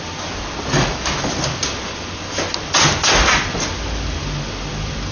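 Scattered knocks and clicks, then a cluster of louder scuffs and knocks about two and a half to three seconds in: an actress moving about a dark stage and taking up a satchel.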